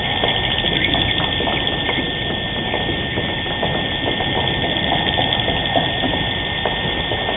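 Swiftlets chirping and clicking faintly inside a swiftlet house, scattered short sounds over a steady hiss, recorded through a CCTV camera's microphone that also carries a constant thin tone.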